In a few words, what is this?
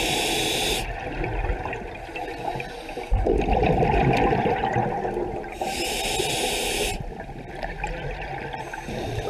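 scuba regulator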